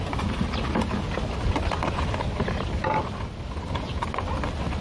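Dry coconut leaf sheath and cardboard being handled and bent, giving a few scattered sharp crackles and scrapes over a steady low background.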